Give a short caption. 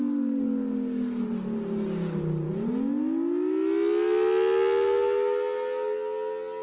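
FS&S Thunderbolt 1000AT rotating-horn tornado siren sounding the Attack signal: a wail whose pitch climbs quickly.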